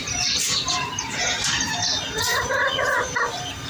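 Aseel rooster pecking grain off hard dirt ground, with a few sharp pecking clicks. A short run of chicken clucks comes about two and a half to three and a half seconds in.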